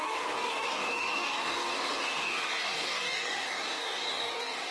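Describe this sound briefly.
Radio-controlled scale model truck (Mercedes-Benz Arocs) driving while towing a low-loader trailer.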